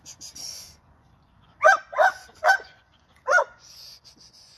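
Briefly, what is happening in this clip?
American Pit Bull Terrier puppy barking in two bursts of four short yaps.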